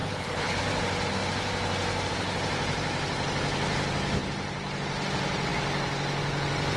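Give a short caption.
Diesel engine of an American cabover semi-truck running at low revs as the truck pulls slowly away with its trailer, the engine note rising a little now and then. A few short air hisses sound over it, typical of truck air brakes.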